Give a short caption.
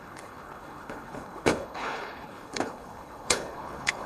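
Hand pop-rivet tool worked on steel barge capping.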